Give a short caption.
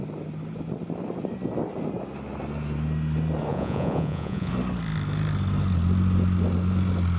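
Renault Clio hatchback engine working under load at low revs, the revs swelling and easing off in repeated surges as the car climbs a grassy slope.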